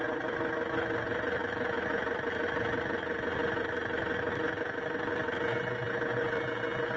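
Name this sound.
vehicle engine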